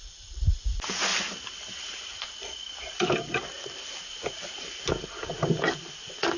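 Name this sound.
rustling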